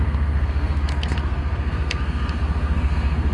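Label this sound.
freight train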